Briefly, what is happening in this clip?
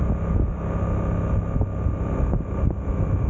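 Suzuki GSX-8S's 776 cc parallel-twin engine running at low road speed.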